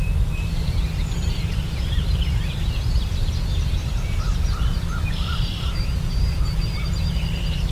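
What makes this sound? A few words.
bird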